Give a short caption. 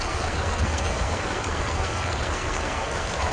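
Steady rush of flowing river water.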